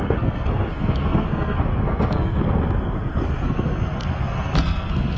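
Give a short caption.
Wind buffeting the microphone of a bicycle-mounted action camera at riding speed: a loud, rough rumble with a few scattered short clicks.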